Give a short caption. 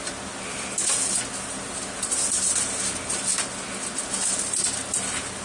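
Scattered light clicks and scratches, about a dozen at irregular intervals, as a blue-crowned conure moves about on its wooden window perch.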